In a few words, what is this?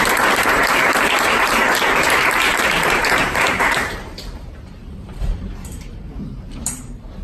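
applause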